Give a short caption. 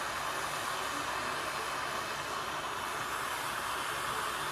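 Handheld gas torch burning with a steady hiss as it heats body lead.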